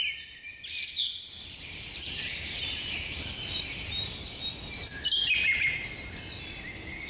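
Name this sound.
birds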